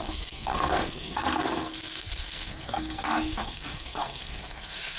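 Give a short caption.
Chopped onion, garlic and tomato frying in hot oil in a kadhai, sizzling while a spatula stirs and scrapes the pan.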